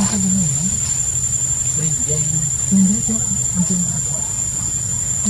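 Insects in the forest, making a steady, high-pitched drone on a single tone.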